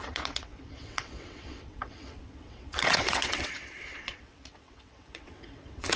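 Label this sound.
plastic packaging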